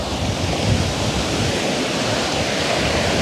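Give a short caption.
Surf breaking and washing up a pebble beach, swelling and easing with each wave, with wind buffeting the microphone.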